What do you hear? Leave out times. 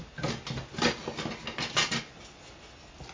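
A wooden spoon stirring and mashing potatoes with butter in a glass bowl.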